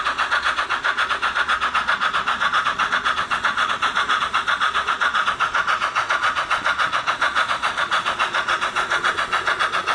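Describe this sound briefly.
Model steam locomotive sound from a Soundtraxx Tsunami 2 decoder and megabass speaker: a 2-8-0 Consolidation's exhaust chuffing in rapid, even beats as the engine works its train.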